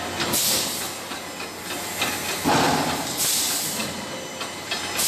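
Short hissing bursts about every two seconds at a 630-ton electric screw forging press, over a steady low hum.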